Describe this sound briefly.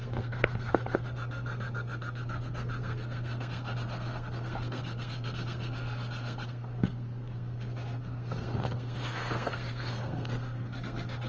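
Colored pencil rubbing and scratching across a coloring-book page as an area is shaded in, over a steady low hum.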